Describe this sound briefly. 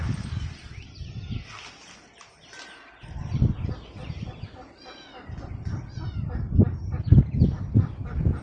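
Short, high chirping animal calls, repeated many times, over an uneven low rumble on the microphone.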